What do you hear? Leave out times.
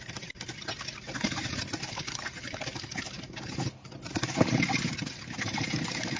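Wire whisk beating eggs in a glass bowl.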